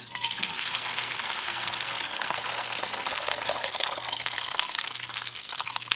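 Cooked autumn olive berries and juice poured from a plastic bucket into a stainless steel colander in a metal pot, splashing steadily. The pour starts suddenly and tails off near the end.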